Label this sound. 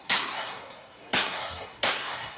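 pistol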